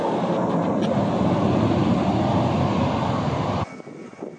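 Boeing 737-800 jet engines (CFM56-7B) running as the airliner taxis past, a loud steady rush. About four seconds in it drops abruptly to a much fainter sound.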